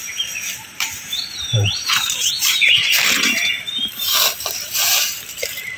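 Dry bamboo leaf litter crunching and rustling in several bursts, with one sharp click about a second in. Small birds chirp throughout.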